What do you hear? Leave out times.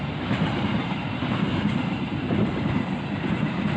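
Indonesian passenger trains running past close to the track.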